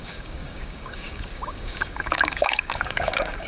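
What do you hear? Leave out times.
Pool water lapping and sloshing against a GoPro Hero 3+ in its waterproof housing at the surface.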